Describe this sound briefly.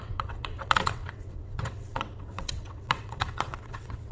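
Hard plastic clicks, taps and knocks as a red plastic toy engine is picked up, turned over and handled on a table, with a steady low hum underneath.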